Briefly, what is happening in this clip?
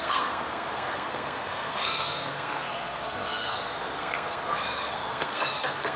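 Several short bird calls, each a quick rising-and-falling note, over a faint forest background.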